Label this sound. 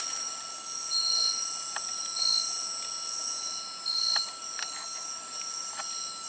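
insects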